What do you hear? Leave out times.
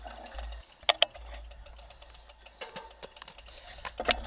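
Mountain bike ridden down a dirt forest trail: a steady low wind rumble on the camera's microphone, with tyre noise and the bike rattling over bumps.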